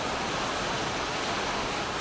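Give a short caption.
Steady rain falling, an even hiss that swells and eases a little.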